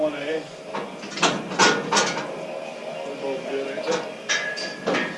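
Muffled voices in the background, too indistinct to make out, with several sharp knocks and clatters between them and a short high squeak near the end.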